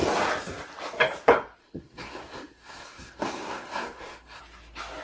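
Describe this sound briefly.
Kittens playing close by.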